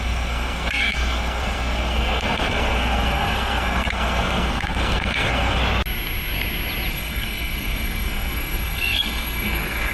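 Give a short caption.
Outdoor background noise: a steady low rumble, as of wind on the microphone.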